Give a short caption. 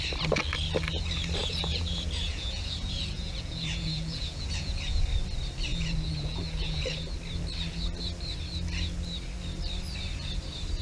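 A noisy chorus of many birds chattering and chirping together, the birds' feeding-time racket.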